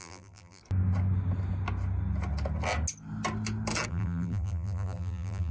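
Metal clicks and clinks of a socket wrench working the air intake box bolts. About a second in, a steady low engine hum starts, which is the loudest sound, and it shifts in pitch twice.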